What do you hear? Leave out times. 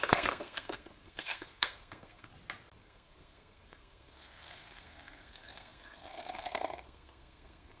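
Dry instant potato flakes poured from a paper packet into a multi-cooker's nonstick inner pot.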